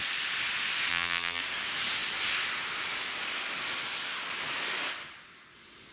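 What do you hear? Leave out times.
Steam locomotive 60163 Tornado, a Peppercorn A1 Pacific, standing and blowing off steam: a loud, steady hiss.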